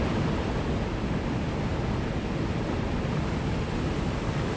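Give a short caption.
Small waterfall cascading over rocks into a pool, a steady rush of water.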